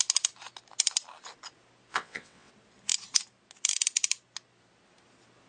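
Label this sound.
ratchet wrench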